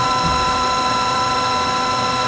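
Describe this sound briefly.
Star SV-32 CNC Swiss-type lathe running with a steady whine of several pitches at once.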